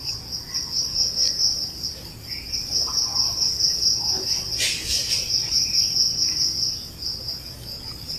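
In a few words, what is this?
insect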